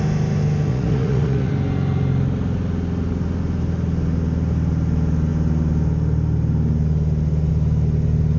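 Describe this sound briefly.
Aerobatic biplane's piston engine and propeller running at power in flight, heard from inside the cockpit. The engine's note shifts a few times as the plane rolls through aerobatic manoeuvres.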